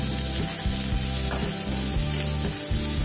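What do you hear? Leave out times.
Hot oil sizzling steadily in a non-stick wok while a metal spatula stir-fries sliced chilies, shallots and garlic, scraping and clicking against the pan now and then.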